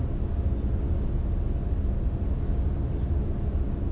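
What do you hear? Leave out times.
Car ferry's engines running underway, heard on deck as a steady low drone with a constant hum of several tones.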